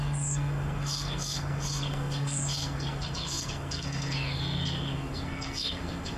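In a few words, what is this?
pied flycatcher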